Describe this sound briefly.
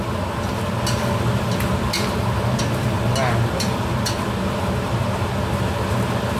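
Whole shrimp frying in hot oil in a stainless steel pan, a steady sizzle as they firm up and turn golden, with a steady hum beneath.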